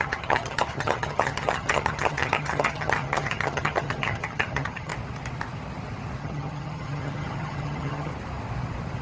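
A small group applauding for about five seconds, the clapping dying away. A steady low engine rumble runs underneath and grows a little louder near the end.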